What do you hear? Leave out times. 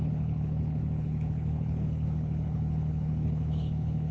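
Boat engine running steadily, with water rushing along the hull.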